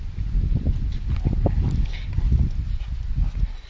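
An Irish Red and White Setter and an English Springer Spaniel playing rough together on a lawn: irregular low thuds and scuffles of paws and bodies.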